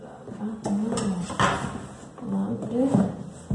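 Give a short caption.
Cardboard boot box being handled and opened: the lid lifted and the boxes knocking and sliding on a table, in a few sharp knocks. A woman's voice makes some wordless sounds between them.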